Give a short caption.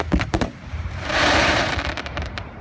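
Aerial firework shells bursting overhead, one sharp boom after another at irregular intervals, several in quick pairs, with crackling and hissing between the bangs.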